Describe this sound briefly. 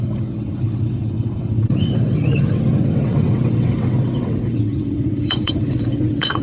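Sharp metallic clinks from the parts of an old gearbox shifter housing being unbolted and handled.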